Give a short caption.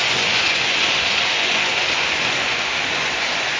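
Märklin model train running on the layout's track.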